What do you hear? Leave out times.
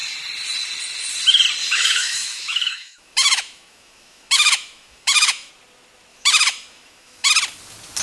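Woodpecker calls from several recordings in turn, with the recording changing a few times.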